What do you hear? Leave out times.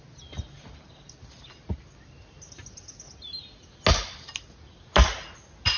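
A hammer striking a wooden pole to fix it in place, each blow sharp with a short ringing tail. There are about six spaced blows.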